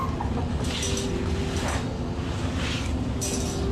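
Three-week-old puppies giving a few short, high whimpers, mostly near the start, over soft rustling.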